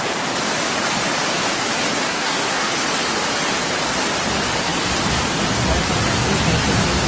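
Heavy rain and rushing floodwater making a steady, loud hiss, with a low rumble building from about five seconds in.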